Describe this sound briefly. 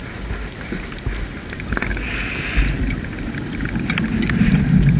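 Muffled underwater noise picked up through a GoPro's waterproof housing during a dive, with no speech.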